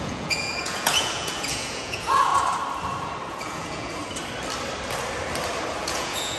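Shuttlecock hit by badminton rackets with sharp cracks, and court shoes squeaking on the mat, in a large sports hall with play going on at neighbouring courts.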